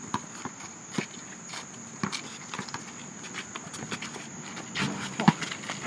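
Basketball bouncing and sneaker footsteps on an asphalt court: irregular short knocks, busier about five seconds in.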